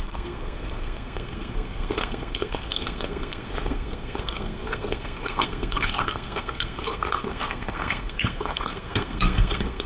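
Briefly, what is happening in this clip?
Close-miked chewing and biting of fried spring roll, with irregular crisp crunches and clicks.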